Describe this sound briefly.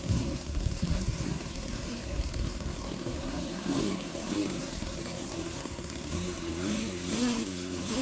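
Model airplane's Super Magnum XL four-stroke glow engine running.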